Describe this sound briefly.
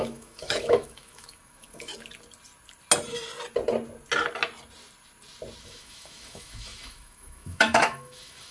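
Metal ladle knocking and scraping against a metal kadhai while stirring a chicken curry.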